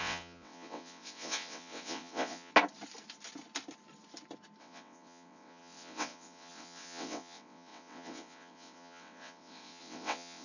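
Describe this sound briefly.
Steel drywall taping knife scraping joint compound off a metal mud pan and pressing and smoothing it over paper tape on drywall: an irregular run of scrapes and light clicks.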